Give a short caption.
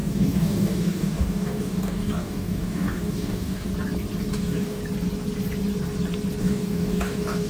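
Steady low hum of commercial kitchen equipment such as an extractor hood or refrigeration fan, with a faint steady tone above it. Light scattered clicks and taps come from handling sauce bottles and laying burger fillings on the counter.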